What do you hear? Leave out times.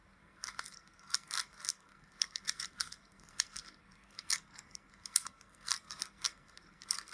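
Plastic clicking and clacking of a 30th Anniversary Rubik's Cube turned fast in a speedsolve, in quick flurries of turns broken by short pauses. The cube is lubricated with a few drops of Silk but still turns stiffly, like an unlubed budget cube.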